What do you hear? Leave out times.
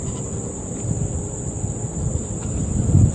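Insects chirring in a steady high-pitched drone.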